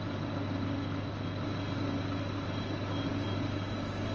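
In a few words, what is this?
lathe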